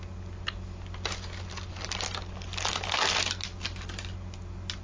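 Plastic snack packaging crinkling and clicking as it is handled, with scattered sharp clicks and a denser rustle in the middle, loudest about three seconds in.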